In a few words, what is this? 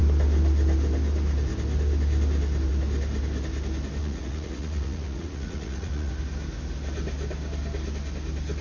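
crayon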